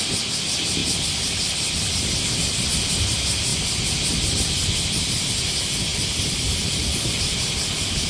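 A loud, steady cicada chorus with a fine pulsing buzz, over the low rumble of a JR Shikoku 2000-series diesel railcar running slowly toward the platform.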